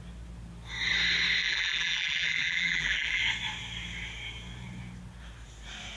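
A person's long audible exhale, starting about half a second in and lasting about three seconds, over a faint steady low hum.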